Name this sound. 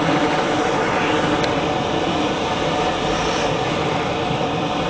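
drill press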